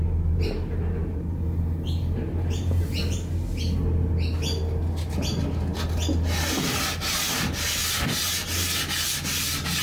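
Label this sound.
hand sanding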